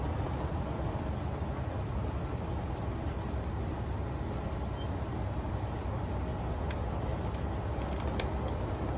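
Steady low rumble of road and engine noise heard from inside a moving vehicle.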